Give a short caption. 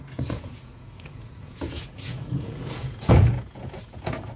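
Scattered clicks and knocks of a screwdriver working on a plastic washing-machine body.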